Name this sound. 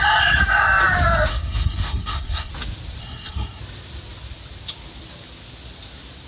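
rooster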